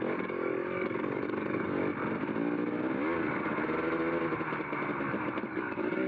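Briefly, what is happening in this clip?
Dirt bike engine running continuously while being ridden, its pitch rising and falling again and again as the throttle opens and closes at low trail speed.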